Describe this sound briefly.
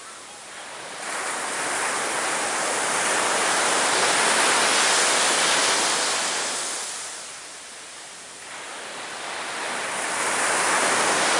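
Sea waves breaking on a beach.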